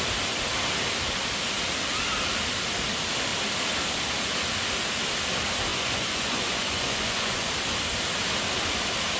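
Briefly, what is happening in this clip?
A tall waterfall plunging into a pool, making a steady, even rush of falling water that does not change.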